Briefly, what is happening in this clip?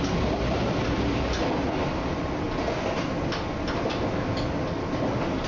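Electric commuter train running along the line, heard from inside the passenger car: a steady rumble of wheels on rail, with scattered sharp clicks as the wheels pass rail joints.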